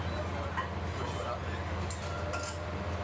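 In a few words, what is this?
dishes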